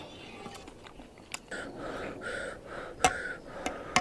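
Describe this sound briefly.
Close-miked eating of thick, hot rice porridge with cured pork.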